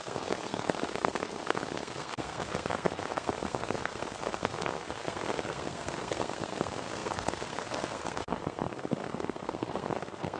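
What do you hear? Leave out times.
Torrential rain falling steadily on a military poncho shelter overhead: a dense, even patter of countless drops.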